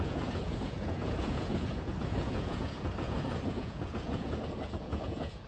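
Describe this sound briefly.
Freight train's covered goods wagons rolling past, their wheels clattering over the rail joints in a steady rhythm of clicks.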